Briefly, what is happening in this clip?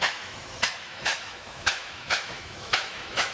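Ex-JZ class 25 0-6-0 narrow-gauge steam locomotive working slowly.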